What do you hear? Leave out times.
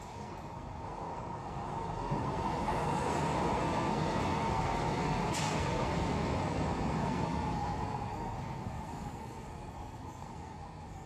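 Taiwan Railways EMU500 electric multiple unit, a set refurbished with Mitsubishi IGBT-VVVF traction control, running through a station without stopping.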